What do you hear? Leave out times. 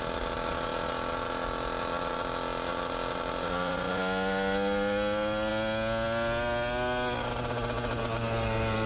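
70cc motorized bicycle engine running under way as the bike is ridden.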